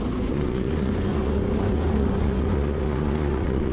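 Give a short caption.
Mini buggy's 196cc single-cylinder OHV engine running steadily under load as the buggy is driven along a dirt track, with road and wind noise.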